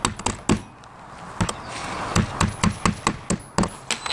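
Claw hammer tapping a metal L bracket into a carpet-covered wooden board: a dozen or so sharp knocks, a quick run of four, a short pause about a second in, then a faster series of blows.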